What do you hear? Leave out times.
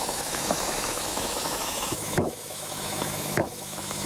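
Chicken pieces frying in hot oil in a wok, a steady sizzle.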